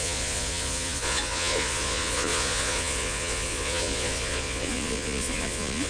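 Raw pork pieces sizzling in hot spiced oil in a pressure cooker while a spatula stirs and scrapes them, with a few sharp knocks of the spatula against the pot.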